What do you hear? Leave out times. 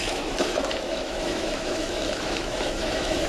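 Gravel bike rolling along a dirt forest trail.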